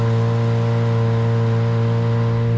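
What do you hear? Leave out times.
Boat motor throttling up.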